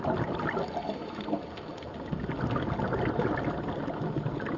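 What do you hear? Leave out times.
Scuba diver's regulator breathing underwater.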